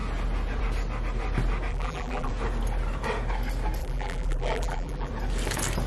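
Excited golden retriever panting, a steady run of quick breaths.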